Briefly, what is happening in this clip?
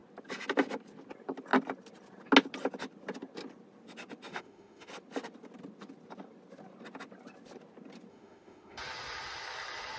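Wooden knocks and clacks as 2x4 spruce-pine-fir legs and stretchers are set down and fitted together on a plywood bench top.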